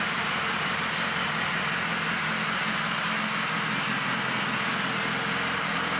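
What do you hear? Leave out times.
2016 BMW S1000RR's inline-four engine idling steadily.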